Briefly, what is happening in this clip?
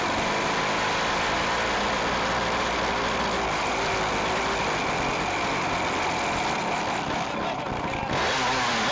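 Formula 5 race car's engine heard from an onboard camera as the car drives off at low speed.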